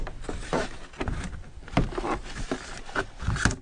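Hard black plastic carrying case being handled and tipped up onto its end: a busy run of knocks, taps and scrapes.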